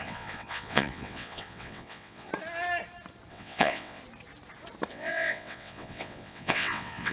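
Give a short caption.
Tennis rally.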